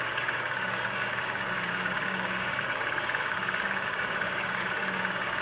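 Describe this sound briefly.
16 mm film projector running.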